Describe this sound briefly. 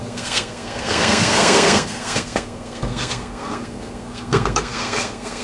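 Wooden beehive boxes being handled and shifted on a wooden stand: a series of irregular wooden knocks and thumps.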